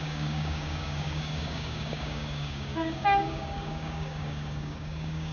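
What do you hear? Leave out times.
A train's steady low hum runs throughout.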